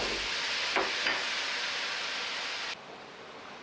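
Stir-fry sizzling in a hot wok as a metal ladle tosses pork and mushrooms in oyster sauce, with a couple of ladle scrapes about a second in. The sizzle cuts off suddenly near the end, leaving a fainter hiss.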